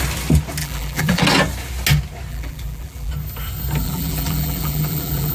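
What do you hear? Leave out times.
Lathe switched on: a few light knocks.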